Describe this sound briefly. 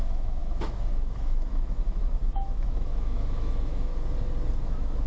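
Steady low rumble of cabin noise inside a white Hyundai Santa Fe.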